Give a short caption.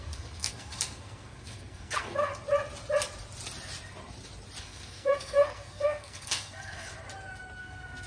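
Dry coconut fronds crackling and rustling as they are handled and gathered into a bundle. An animal calls in quick bursts of three or four short notes, several times, louder than the rustling.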